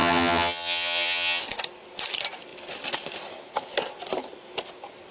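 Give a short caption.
Aerosol spray paint hissing over the steady hum of a ceiling-fan motor spinning the model's rotor blades.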